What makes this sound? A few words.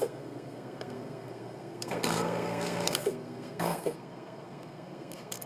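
vacuum pump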